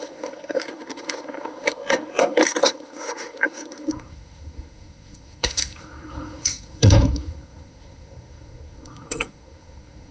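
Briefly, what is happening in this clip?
Irregular sharp clicks and taps of pliers and a small driver against the plastic and metal parts of a 1/18-scale RC truck's front steering assembly as it is taken apart, with a louder knock late on.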